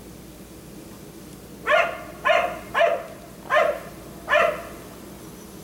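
A black Labrador retriever barks five times in quick succession, starting about one and a half seconds in, then falls silent.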